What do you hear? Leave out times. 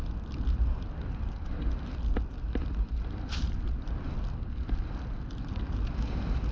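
Wind buffeting an action camera's microphone during a snowboard descent through deep powder: a steady low rumble with a rushing hiss of the board through the snow over it, and a few faint knocks.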